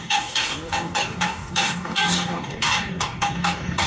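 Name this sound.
spatula on griddle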